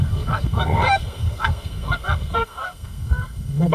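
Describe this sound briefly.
Canada geese honking.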